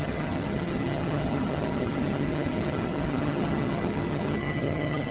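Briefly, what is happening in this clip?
BTS Skytrain electric train running at an elevated station platform: a steady rumble of wheels on rail.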